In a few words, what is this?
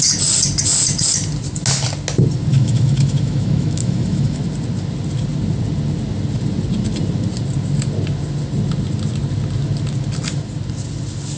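aerosol spray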